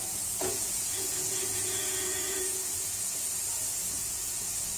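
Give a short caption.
Cubed potatoes deep-frying in a pan of hot oil: a steady, even sizzle.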